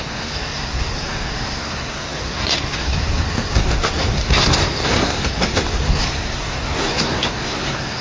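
Footsteps crunching on gravel and tent fabric and fittings being handled, heard as a few sharp crunches and clicks. An insect chirps steadily in repeating pulses, and a low rumble rises through the middle.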